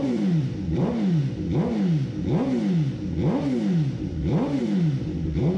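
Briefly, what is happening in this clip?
2023 Suzuki GSX-R1000R's inline-four engine, with a full M4 Street Slayer titanium exhaust, revved on a stand for a sound check.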